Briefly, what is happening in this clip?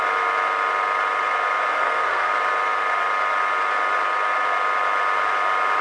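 Milling machine running with a steady whine from its motor and spindle drive, while a small two-flute end mill is fed down into a clamped metal plate.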